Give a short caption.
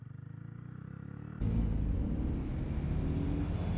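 Motorcycle engine running and accelerating, its pitch climbing through the revs, with short car horn blasts at a couple of points.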